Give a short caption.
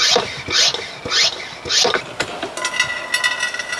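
A few sharp clacks of handling.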